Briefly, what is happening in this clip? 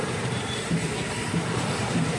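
Motor scooters running slowly alongside a walking crowd, with a murmur of voices.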